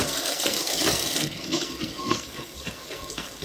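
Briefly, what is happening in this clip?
Motor-driven sewing machine running a line of stitches.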